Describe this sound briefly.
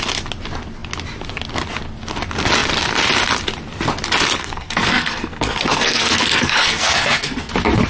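Clear plastic zip bags crinkling in uneven bursts as they are handled and turned over, with rigid 3D-printed parts inside.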